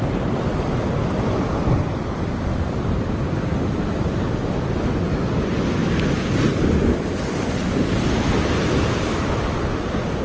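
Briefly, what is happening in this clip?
Ocean surf breaking and churning against the rocks just below, swelling and easing as each wave washes in, with wind buffeting the microphone.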